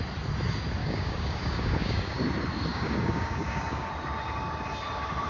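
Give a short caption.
Airbus A321's IAE V2500 jet engines at taxi power as the airliner passes.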